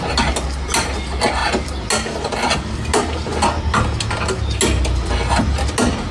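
Hand-cranked car jack being wound under a car's sill: sharp metal clicks roughly once a second, with lighter clicks and scraping between.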